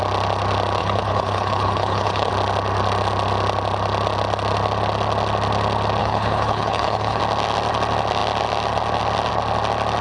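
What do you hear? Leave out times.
The diesel engine of a 1967 International Harvester IHC 423 tractor running steadily under way.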